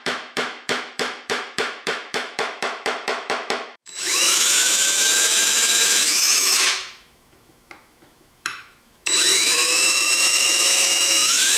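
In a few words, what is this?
hammer, drill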